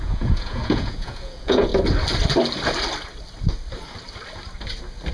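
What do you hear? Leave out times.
Water splashing and sloshing as a homemade propeller on a long straight shaft is worked through the water beside a small boat. It comes in irregular surges, with a few knocks of the shaft against the hull.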